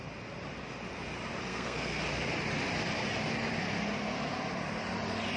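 A motor vehicle passing on the road, its engine hum and road noise swelling over a couple of seconds and staying up before easing off near the end.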